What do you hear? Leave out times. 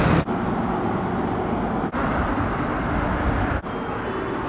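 Streetcar passing close by, its wheels rumbling on the rails.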